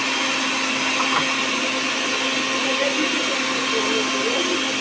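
Oster countertop blender running steadily, blending a liquid mix of evaporated milk, condensed milk and lemon juice.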